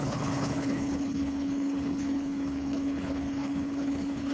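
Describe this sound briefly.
Hamm HD70 tandem asphalt roller running close by as it rolls over fresh asphalt.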